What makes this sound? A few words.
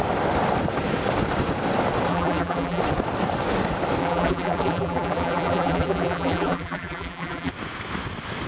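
wind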